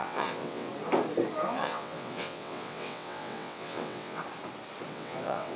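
Scattered wooden knocks and creaks as a wooden aircraft fuselage with its wings is lowered by hand onto a wooden trestle, with a few sharp knocks in the middle.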